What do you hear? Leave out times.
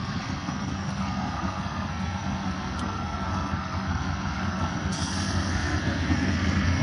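Freight train of tank cars rolling past, a steady rumble of steel wheels on rail.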